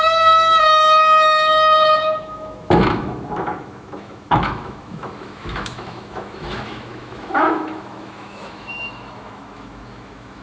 Bockenheim, Frankfurt am Main, Deutschland - frankfurt, fair, hall 9, singing door
Inside hall 9 on the studio floor. The sound of a door.
Frankfurt, Germany